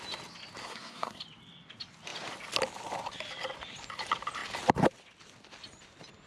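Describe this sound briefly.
Dry grass, dead leaves and brush rustling and scraping against a camera carried by an animal pushing through undergrowth.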